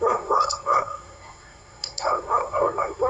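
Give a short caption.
Computer mouse clicking now and then, with a dog barking in quick runs of short yaps that are louder than the clicks.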